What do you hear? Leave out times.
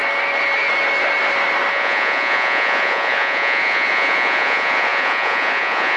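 CB radio receiver on channel 28 putting out steady static hiss with faint steady whistles of carriers beating together, typical of noisy long-distance skip reception.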